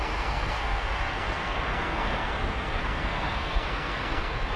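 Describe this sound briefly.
Boeing 787-8 airliner's GEnx turbofan engines on landing approach.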